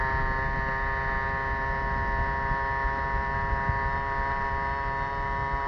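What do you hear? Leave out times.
Stadion S11 moped's 50cc two-stroke single-cylinder engine running while being ridden, its pitch easing down slowly.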